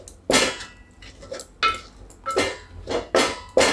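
A metal spoon stirring thick chickpea-flour dough in a metal pot, scraping and knocking against the pot's sides and bottom about five times.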